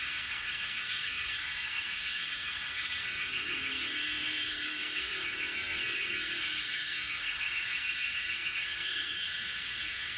水上巷桃米里, Puli Township - Cicada sounds and Dogs barking
Cicada sounds, Bird sounds, Dogs barking, in the woods
Zoom H2n MS+XY
Nantou County, Puli Township, 華龍巷164號